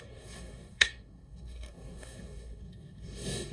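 Small Wiha T6 Torx screwdriver backing a tiny screw out of a knife's carbon fibre handle scale: faint scraping of the bit in the screw head, with a light tick and then a sharp click about half a second in. A soft hiss comes near the end.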